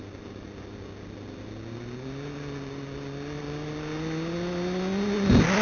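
Radio-controlled car's motor speeding up, its pitch and loudness rising steadily as it comes closer. There is a sharp thump near the end, and then the car is loud and close.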